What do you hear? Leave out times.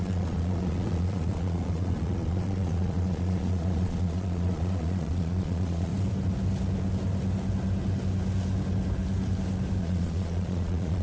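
Speedboat outboard motor running steadily at high speed, a constant low drone under the rush of water and wind from the boat planing.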